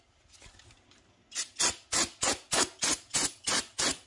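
Aerosol degreaser sprayed onto a new clutch disc in about a dozen short, even hissing bursts, about three a second, starting about one and a half seconds in.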